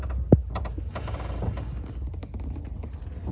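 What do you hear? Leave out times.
A scatter of light clicks and knocks.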